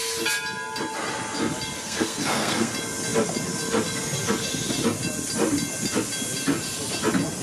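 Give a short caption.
Steam locomotive hissing loudly as it vents steam, with a faint steady tone under it.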